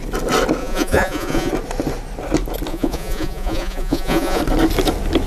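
Plastic housing parts and the brushless motor of a cordless impact wrench being handled and pulled apart by hand: irregular clicks, knocks and scraping.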